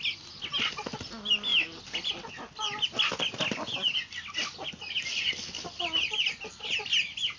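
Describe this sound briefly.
A flock of young Amrock chickens peeping and clucking continuously in short, high calls as they peck at feed.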